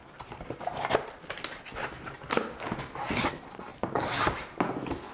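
Cardboard box being opened: a knife slitting the box, then the flaps pulled open, with scraping and rustling cardboard and two louder rasps about three and a half and four and a half seconds in.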